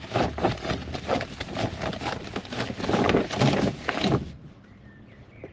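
Grid-reinforced plastic greenhouse sheeting crinkling and rustling as it is handled and lifted, stopping suddenly about four and a half seconds in. A few faint bird chirps follow.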